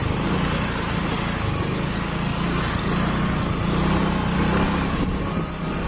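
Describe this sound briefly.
Motorcycle engine running steadily at low speed with a continuous low hum, over the noise of riding on a rough dirt track.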